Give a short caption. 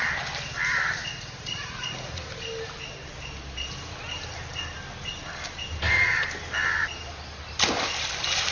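Monkeys plunging into river water.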